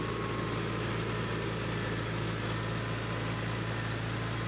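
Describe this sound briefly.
Diesel engine of heavy construction equipment running steadily.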